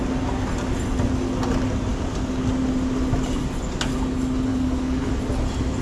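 Wheelchair rolling along a hard floor: a steady low rumble of the wheels over a constant hum, with a few light clicks and knocks, one of them about four seconds in.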